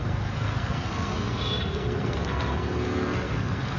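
Road traffic on the street: a steady low rumble of passing cars.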